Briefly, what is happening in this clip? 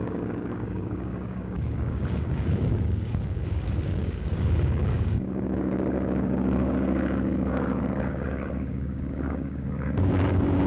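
Piston aircraft engine running steadily with a propeller drone.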